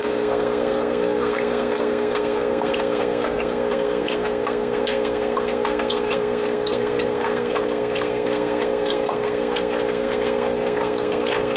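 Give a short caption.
Aquarium air pump humming steadily, with irregular small clicks and pops of air bubbles from a sponge filter.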